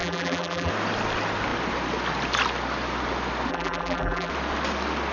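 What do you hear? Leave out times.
Steady rush of a fast-flowing upper-course trout river running over stones.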